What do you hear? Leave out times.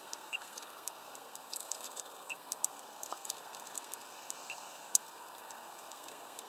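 Small birds at a feeder: irregular quick clicks and taps of pecking.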